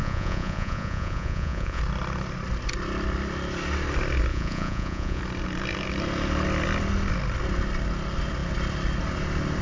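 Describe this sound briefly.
Dirt bike engine running while the bike is ridden along a rough dirt track, with heavy wind rumble on the camera's microphone.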